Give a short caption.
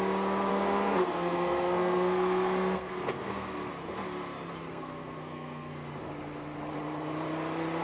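In-car sound of an SRT Viper GTS-R race car's V10 engine at racing speed.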